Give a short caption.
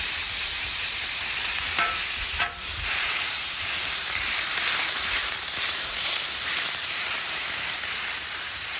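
Ground beef sizzling steadily on a hot Blackstone flat-top griddle, left untouched to sear and build a crust. A few short clicks break the hiss.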